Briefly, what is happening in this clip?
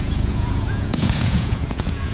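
Aerial firework shells bursting with several sharp bangs.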